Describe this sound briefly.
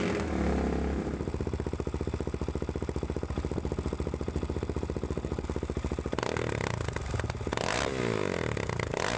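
Suzuki DR-Z400's single-cylinder four-stroke engine through aftermarket slip-on mufflers.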